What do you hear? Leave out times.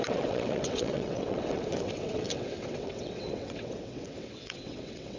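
Mountain bike rolling over a dirt forest singletrack: a steady rumble of knobby tyres and rattling bike, with a few sharp clicks.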